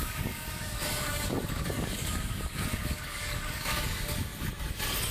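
Small brushed metal-can electric motor of a toy RC boat whining steadily as the boat speeds across the water, under a heavy, uneven wind rumble on the microphone, which is the loudest sound.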